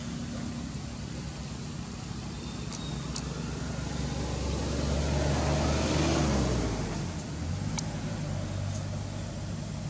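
Steady engine hum, as from a passing motor vehicle, swelling to its loudest a little after the middle and fading again, with a few faint clicks.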